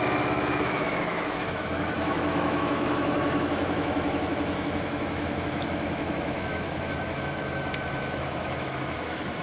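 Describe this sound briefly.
Bus drivetrain heard from inside the passenger cabin: a Cummins ISBe diesel with a ZF AS-Tronic 6-speed semi-automatic gearbox pulling under way.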